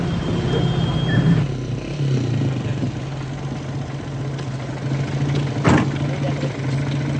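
Small vintage car's engine idling steadily, and a car door shutting with a sharp knock about five and a half seconds in.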